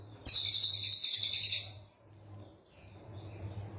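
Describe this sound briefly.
Caged cililin coklat singing its tight rapid-fire bursts ('tembakan rapat').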